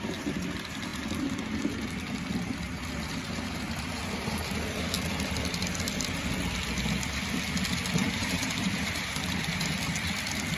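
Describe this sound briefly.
HO scale model freight train running along the track: a steady rolling noise of wheels on rails that grows gradually louder.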